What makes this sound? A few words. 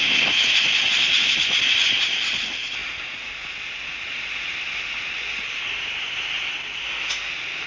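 camping stove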